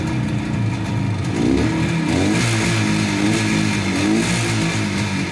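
1972 Suzuki T500's two-stroke parallel-twin engine running on a stationary bike, idling with a few short throttle blips that briefly raise its pitch, from about one and a half seconds in and again near the end.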